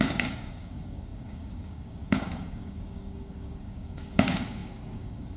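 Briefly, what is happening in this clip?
Fireworks going off.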